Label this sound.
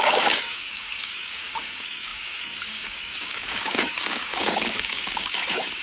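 insect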